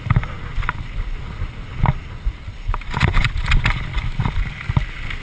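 Mountain bike riding fast over a rough dirt trail: a steady low rumble of wind on the microphone and tyres on dirt, broken by sharp knocks and rattles as the bike hits bumps, the loudest about three seconds in.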